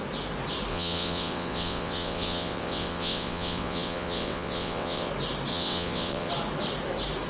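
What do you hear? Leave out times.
Morning outdoor ambience coming through an open window.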